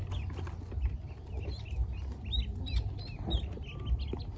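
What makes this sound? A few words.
duckling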